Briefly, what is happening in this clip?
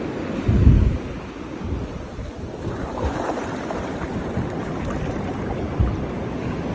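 Small surf breaking and washing up over wet sand, a steady rushing wash.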